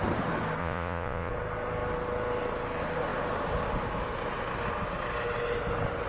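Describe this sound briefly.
Police helicopter's turbine engine and rotor running steadily as it flies, with a steady whine over the rotor noise.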